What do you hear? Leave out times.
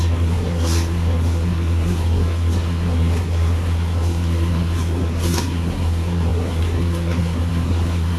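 A steady low hum with a handful of light clicks of tableware, such as a spoon against a bowl, spread out while people eat.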